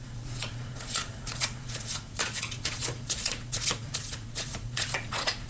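Tarot deck being shuffled by hand: a continuous run of quick, irregular card clicks and flicks.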